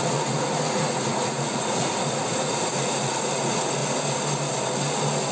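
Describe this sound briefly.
Metal lathe running with a large twist drill cutting into a spinning steel workpiece: a steady machine drone with a constant hum beneath the cutting noise.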